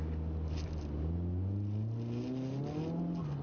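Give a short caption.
Car engine heard from inside the cabin, its revs rising and falling again and again as the car is driven hard and drifted.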